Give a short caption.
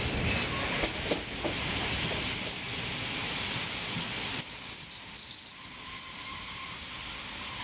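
Passenger train riding along, heard from an open coach window: steady rolling rumble and rushing air.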